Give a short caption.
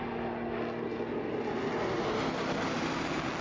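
Fighter jet climbing out with its afterburner lit.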